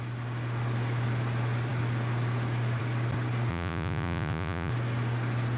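Steady room background noise: a constant low hum under an even hiss, with nothing else standing out.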